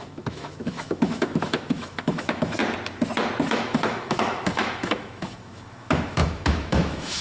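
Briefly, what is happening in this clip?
Hands working a plastic interior trim panel and the rubber hatch-opening gasket: a run of small clicks and taps as the gasket is pulled out from under the panel edge and the panel is pressed home.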